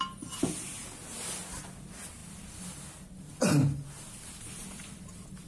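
A person coughs once, briefly, about three and a half seconds in. Faint metallic clinks at the start as the steel plate is handled.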